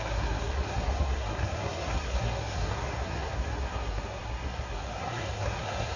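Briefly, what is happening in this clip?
Steady murmur of a large outdoor audience over a fluctuating low rumble.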